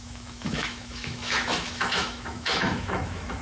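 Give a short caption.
Scattered light clicks and knocks of a large brake caliper bracket bolt being handled and threaded in by hand on a Ford F-150 rear brake.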